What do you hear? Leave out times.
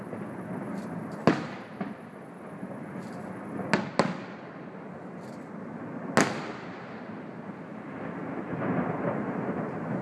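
Aerial firework shells bursting.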